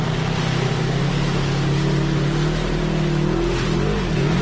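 Side-by-side UTV's engine running steadily under throttle while driving. Near the end the revs waver down and back up a couple of times before settling again.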